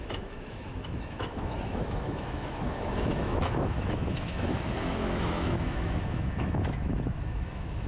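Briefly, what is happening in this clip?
Wind buffeting the microphone and road noise while a bicycle rides along a street, with scattered sharp clicks and rattles.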